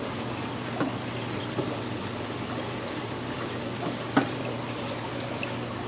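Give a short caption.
Water sloshing and trickling in a small tub as gloved hands work bone cutters on a zoanthid rock under the water.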